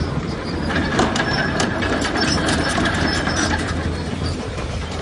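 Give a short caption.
Volvo crawler excavator's diesel engine running under hydraulic load as the boom lifts and the upper body swings.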